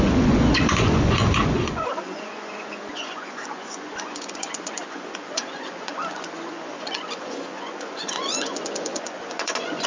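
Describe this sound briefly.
Scattered sharp clicks and light knocks of hand tools and wooden pieces being handled on a tile floor.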